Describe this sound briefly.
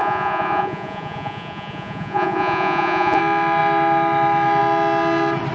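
Indian Railways train horn sounding two long, multi-note blasts.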